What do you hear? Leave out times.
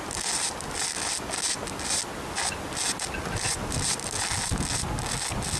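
Stick-welding arc powered by two 12 V car batteries in series, burning a thin 1.6 mm stainless steel rod: an irregular crackling and spitting with many sharp pops.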